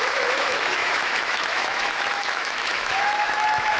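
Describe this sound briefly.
A large audience applauding steadily.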